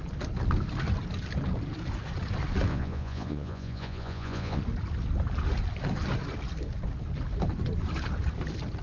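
Wind buffeting the microphone, with water lapping and slapping against the hull of a boat at sea; a steady low rumble broken by short, sharp slaps.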